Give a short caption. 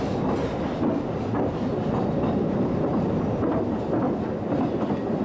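Narrow-gauge steam train running, heard from the carriage: a loud steady rumble with clickety-clack of the wheels over the rail joints.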